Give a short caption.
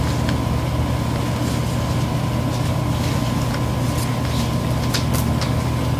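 Steady low hum with a faint thin high tone, under light scattered rustling and clicking of hands rummaging through a cloth drawstring bag of paper name cards.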